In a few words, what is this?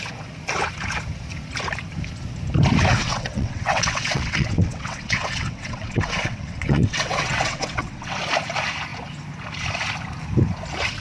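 water splashing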